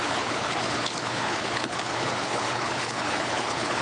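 Plastic cling wrap crinkling and rustling close up as it is peeled off a plastic food container: a dense, continuous crackle with a few sharper clicks.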